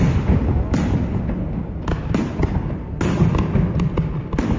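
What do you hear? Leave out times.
Aerial fireworks display.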